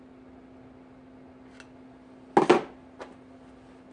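A screwdriver set down on the metal test stand: one short metallic clatter about two and a half seconds in, with a faint click before and after it, over a steady hum.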